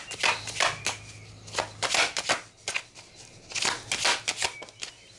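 A deck of cards being shuffled by hand: quick runs of sharp card slaps and flicks, coming in three short clusters with brief pauses between.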